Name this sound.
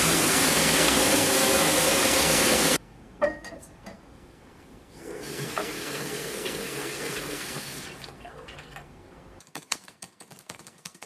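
water tap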